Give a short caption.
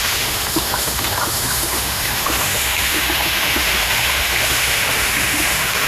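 Backyard pond waterfall running steadily, water spilling over rocks and splashing into the pond.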